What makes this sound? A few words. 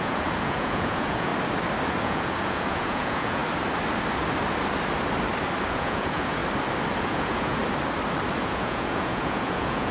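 ocean surf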